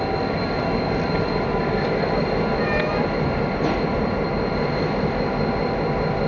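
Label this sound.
diesel locomotive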